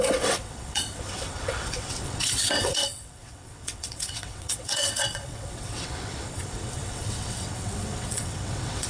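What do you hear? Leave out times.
Sheet-metal parts and locking C-clamp pliers clinking and clanking against a steel plate as the pieces are clamped and shifted, in several short clusters of metallic knocks.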